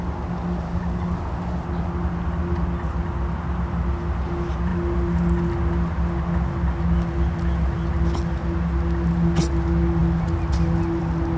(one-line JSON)
{"title": "Limerick City, Co. Limerick, Ireland - by the wetlands observation platform", "date": "2014-07-18 14:32:00", "description": "birds, dogs, people, some traffic noise in the background. Aircraft passing.", "latitude": "52.66", "longitude": "-8.65", "altitude": "1", "timezone": "Europe/Dublin"}